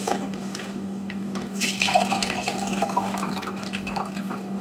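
Sorrel drink poured from a glass jar through a small mesh strainer into a wine glass: liquid trickling and splashing into the glass, starting about two seconds in and easing off near the end.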